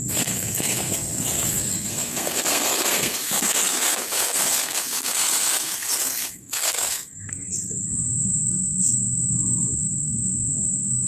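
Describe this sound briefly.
Dry grass and leaves rustling and crackling as they are handled and piled, over a steady high insect drone.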